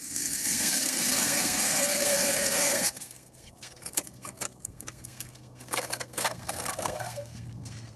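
Tornado hand ice auger drilling a hole in lake ice: a loud, steady grinding scrape as the blades cut, stopping suddenly about two and a half seconds in. Crunches and clicks of ice chips and slush follow as the auger is worked in the hole and lifted out.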